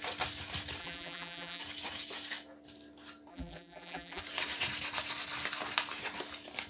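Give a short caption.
Fine P1000 abrasive paper rubbed by hand back and forth over the cast-iron soleplate of an old flat iron, giving a steady scratchy hiss.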